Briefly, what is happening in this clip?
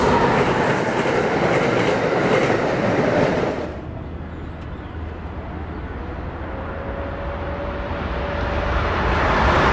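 Amtrak electric passenger trains, Acela Express trainsets and an ACS-64-hauled train, passing at speed under catenary: a steady rumble and rush of wheels on rail with clickety-clack, and a train horn sounding.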